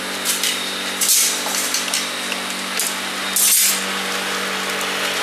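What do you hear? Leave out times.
A steady mechanical hum that does not change in pitch.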